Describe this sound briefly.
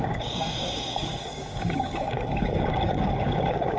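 Scuba diver breathing through a regulator underwater.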